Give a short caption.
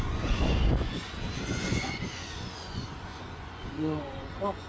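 Electric RC car's motor whining, its pitch rising and falling as the car speeds up and slows through the corners of the track, over a steady low rumble of wind on the microphone.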